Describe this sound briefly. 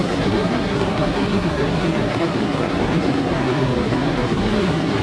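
BMW E46 M3's S54 straight-six engine under full throttle, heard from inside the cabin, its pitch climbing through the gears.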